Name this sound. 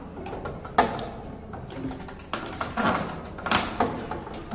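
hacksaw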